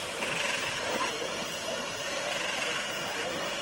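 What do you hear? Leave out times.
Narrow-gauge steam locomotive Mh.6 running slowly past, its wheels clicking over the rails and its steam hissing.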